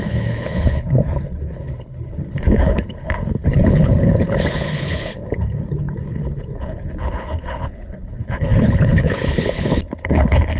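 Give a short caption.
Scuba diver breathing through a regulator underwater.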